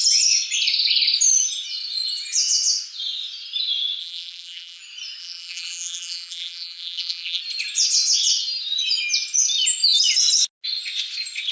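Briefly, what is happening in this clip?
Small birds chirping and trilling in a busy, overlapping chorus.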